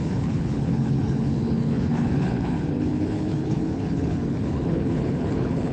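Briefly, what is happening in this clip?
Limited late model stock car engines running steadily on the racetrack, a continuous loud engine drone.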